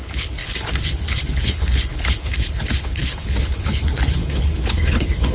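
Small, faint clicks and ticks of a screwdriver turning a tiny T5 Torx screw into a laptop's SSD mounting, over a low steady hum.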